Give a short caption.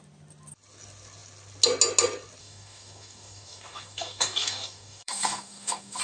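Spoon stirring a thick beef and curd masala, scraping and knocking against the side of a metal cooking pot.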